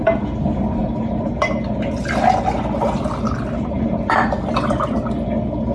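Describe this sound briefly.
A solution being mixed in glassware: liquid sloshing, with a spoon clinking against the glass a few times.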